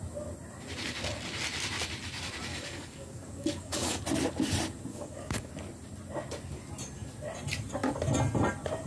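Light clicks and knocks of a clear plastic container of rice being handled, with one sharp click about halfway through and a short rattle near the end.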